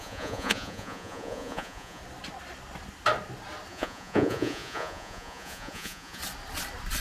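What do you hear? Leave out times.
Hand tools scraping and rubbing along the metal drum of an old rice grain separator as it is cleaned, with irregular clicks and knocks of metal tools on metal. The scraping is densest through the first two-thirds, and a few sharper knocks stand out later on.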